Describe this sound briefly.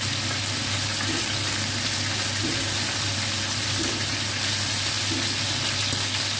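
Chicken pieces frying in hot oil in a pan with a steady sizzle. A few light clicks come from metal tongs against the pan as the pieces are turned.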